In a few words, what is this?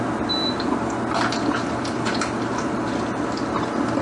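tongs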